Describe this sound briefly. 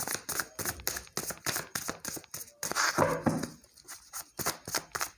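A deck of tarot cards being shuffled by hand.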